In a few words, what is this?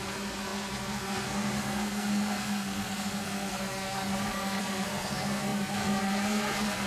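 quadcopter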